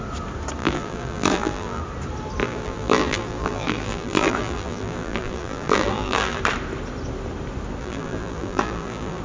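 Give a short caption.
Tennis rally on a hard court.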